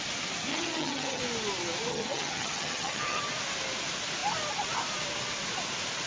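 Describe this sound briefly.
Waterfall: water cascading down rock ledges, a steady rush.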